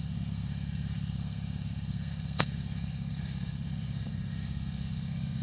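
A golf wedge striking a ball off short grass on an approach shot: one sharp click about two seconds in, over a steady low hum.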